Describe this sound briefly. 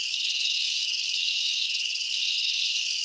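Insects trilling steadily, a high shrill chorus with a regular pulsing beat over a continuous tone.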